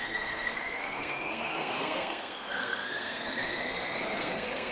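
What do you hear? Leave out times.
Multirotor drone motors and propellers whining over a steady hiss.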